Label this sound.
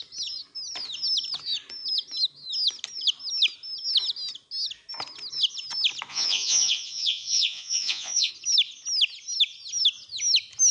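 chick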